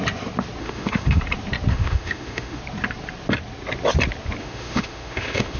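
Plastic parts of a Transformers action figure clicking and rubbing as they are handled, pegged and folded: scattered small clicks, the sharpest about three and a half seconds in.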